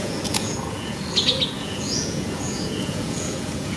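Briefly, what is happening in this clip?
Birds chirping outdoors.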